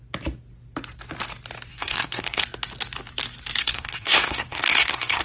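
A trading-card pack's wrapper being crinkled and torn open by hand: an irregular crackling that starts about a second in and grows louder.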